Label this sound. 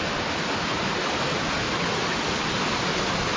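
stream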